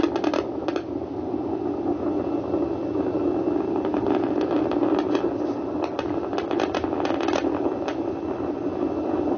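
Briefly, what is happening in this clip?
A ULA rocket's engines heard at liftoff.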